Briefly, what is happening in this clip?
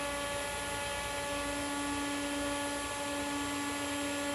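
Steady electrical hum and fan hiss of running computer hardware: several unchanging tones over an even rushing noise.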